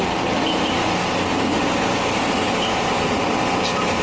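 Steady mechanical whirring background noise, like a fan running. There is a faint click about three and a half seconds in as parts are handled inside the door's window-regulator opening.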